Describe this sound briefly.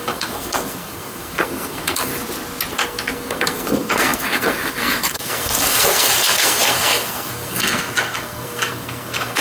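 Scattered light clicks and metallic taps of a steel brake cable end and roller chain being handled and fitted into a small block by hand.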